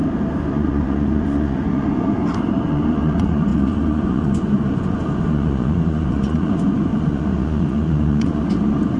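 Steady drone of a jet airliner cabin in cruise: engine and airflow noise with a low hum. A few faint clicks sound now and then.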